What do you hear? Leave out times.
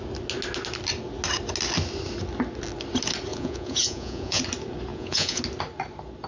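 Metallic clicks and clinks of a steel centrifugal-chiller shaft-seal housing being unbolted and pulled apart by hand, with loose bolts and hand tools clinking on the bench.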